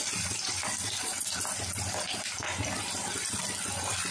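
Sliced onions sizzling as they fry in oil in a steel kadai. They are being browned, and there are light scrapes and taps of the wire skimmer against the pan several times.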